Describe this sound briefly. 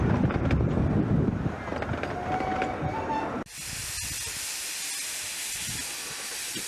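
15-inch gauge passenger carriages rolling past with a low rumble.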